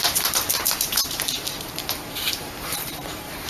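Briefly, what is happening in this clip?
A small dog's booties tapping and clopping on a wooden floor as it high-steps about in them.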